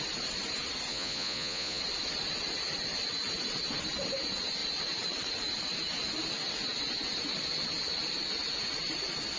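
Night insects chorusing: one steady high-pitched drone over a soft hiss.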